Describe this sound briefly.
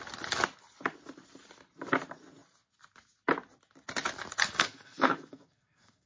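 A deck of oracle cards being shuffled by hand, in several short bursts of clattering and riffling.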